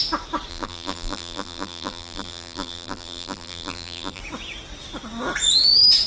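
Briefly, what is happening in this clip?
Lophura pheasants calling.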